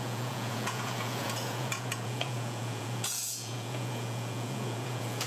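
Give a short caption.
Food-stall kitchen work: occasional clinks of a metal ladle and strainer against steel pots, and knocks on a wooden chopping block, over a steady low hum and a constant noisy rush.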